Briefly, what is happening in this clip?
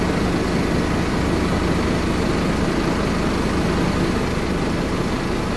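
Scania OmniCity N230UD double-decker bus's five-cylinder diesel engine running steadily, heard from inside the passenger saloon as a constant low engine hum.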